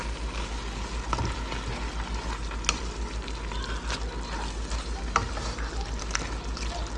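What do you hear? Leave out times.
Ground beef and tomato sauce sizzling in a metal pan while a wooden spatula stirs it, scraping and knocking against the pan in scattered sharp clicks. A steady low hum runs underneath.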